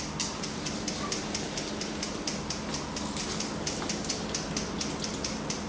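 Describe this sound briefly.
Hands massaging a person's neck and shoulders.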